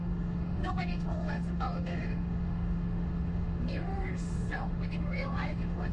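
Pickup truck engine and road noise inside the cab while towing a heavy travel trailer: a steady low drone with a constant hum, the engine held at fairly high revs under the trailer's weight.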